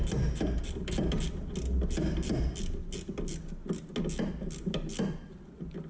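A ratchet wrench clicking at about four clicks a second as a loosened rear brake caliper bracket bolt is backed out. The clicks grow fainter and stop about five seconds in, over a low steady hum.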